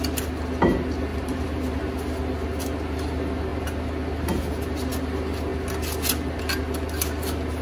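Light metallic clicks and scrapes of a wire anti-rattle clip being worked into place over the pads in a Toyota Tacoma front brake caliper, the loudest just under a second in, with a few more near the end. A steady low hum runs underneath.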